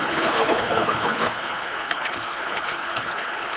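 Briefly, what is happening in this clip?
Blue painter's tape being peeled off the edges of a plastered board.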